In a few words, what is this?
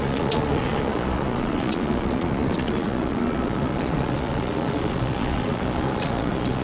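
insect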